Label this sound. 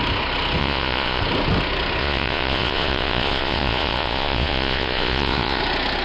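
garbage truck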